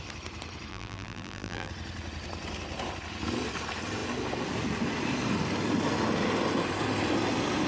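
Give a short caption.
KTM 1190 Adventure R's V-twin engine running as the motorcycle rides through a shallow creek, its tyres throwing up splashing water. The sound grows steadily louder as the bike comes closer.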